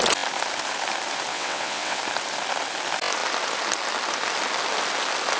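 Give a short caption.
Steady rain pattering on water and nearby surfaces, an even hiss.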